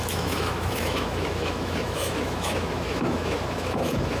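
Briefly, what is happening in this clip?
Chewing of crunchy baked pea crisps.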